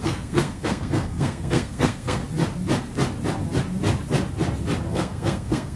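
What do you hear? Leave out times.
Steam locomotive running.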